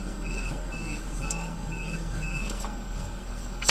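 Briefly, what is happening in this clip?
Parking-garage pay station beeping.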